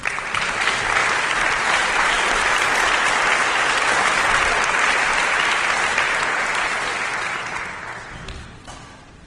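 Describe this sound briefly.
Audience applauding.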